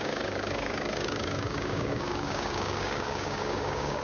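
Emergency medical helicopter hovering low as it comes in to land on a hospital helipad, its rotor and turbine engines running steadily. In the first two seconds there is a slowly falling whine.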